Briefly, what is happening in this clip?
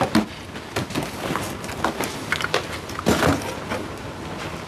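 A few sharp knocks and clunks of office items being handled and set into a cardboard box.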